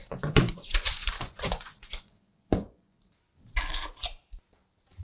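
Rustling handling noises as a smartphone is moved about in the hands, with a couple of sharp clicks, the first about half a second in and another near the middle.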